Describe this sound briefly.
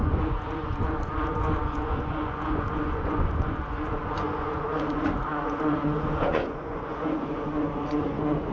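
Wind and tyre noise from a bicycle rolling along a wet paved path, picked up by a camera mounted on the bike or rider.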